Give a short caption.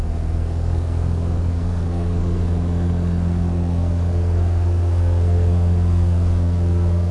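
Cessna 182's piston engine and propeller heard from inside the cockpit, a steady deep drone, with sudden shifts in tone where shots of takeoff, cruise and landing roll are cut together.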